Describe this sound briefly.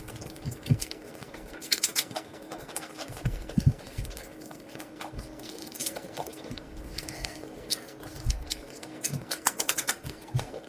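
Close-up eating sounds: chewing and mouth smacking.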